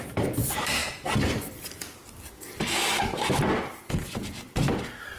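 Wooden plinth (kickboard) being pushed and knocked into place under a dishwasher onto the clips on its legs: a series of knocks and rubs, with a longer scrape about two and a half seconds in.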